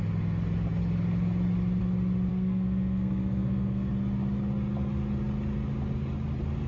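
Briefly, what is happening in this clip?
A Jeep Grand Cherokee 5.9 Limited's 5.9-litre V8, heard from inside the cabin with the exhaust cutout closed, pulling hard at highway speed.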